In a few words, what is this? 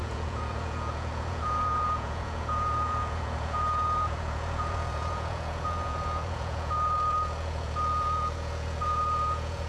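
backup alarm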